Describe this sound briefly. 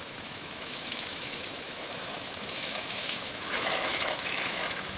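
Water spray from a garden hose hitting potted succulents, their leaves and soil: a steady rain-like hiss with scattered spatters and splashes.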